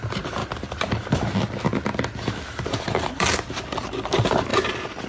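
Small cardboard box being handled and opened by hand: scattered rustling and scraping of cardboard and paper, with one louder rasp about three seconds in.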